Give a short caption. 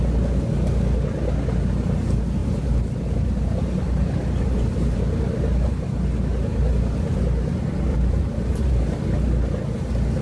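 A docked passenger ferry's diesel engines idling, a steady low rumble, with wind buffeting the microphone.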